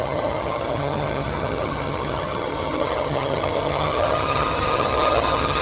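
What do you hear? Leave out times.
Radio-controlled model truck or machine running.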